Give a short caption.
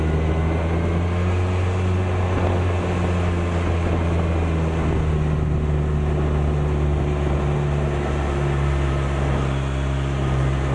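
Kawasaki Z1000SX inline-four engine running at low revs on the move, picked up by an SJ6 action camera's built-in microphone.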